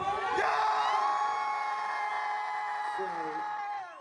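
Concert crowd cheering and whooping, swelling about half a second in and dropping away sharply near the end.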